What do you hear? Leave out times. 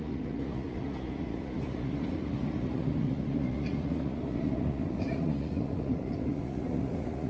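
SMRT C651 metro train heard from inside the car as it pulls away.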